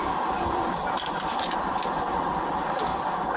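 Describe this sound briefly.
Steady hum inside a police patrol car's cabin, with scattered light clicks and knocks.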